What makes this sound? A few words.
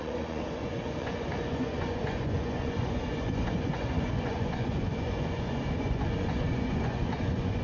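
passenger train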